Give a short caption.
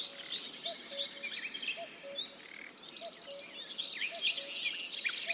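Insects trilling in a steady high-pitched chorus, with many short bird chirps and calls over it and a faint regular ticking lower down.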